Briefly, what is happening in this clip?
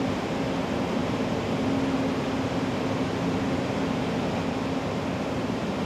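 Steady machinery and air noise aboard a ship, with a low steady hum.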